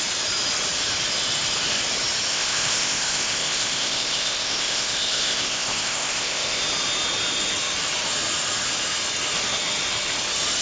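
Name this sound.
hair dryer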